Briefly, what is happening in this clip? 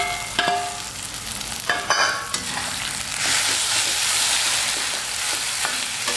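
Marinated chicken pieces frying in hot oil with browned onions in a steel wok, sizzling steadily.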